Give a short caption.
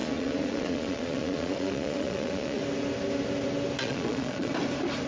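Steady machinery hum inside a food truck kitchen.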